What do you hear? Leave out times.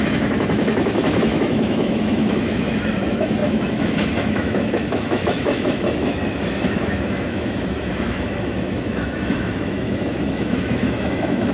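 Intermodal freight cars rolling past close by: a steady rumble of steel wheels on rail with repeated clickety-clack as the trailer-laden flatcars' wheels pass over rail joints.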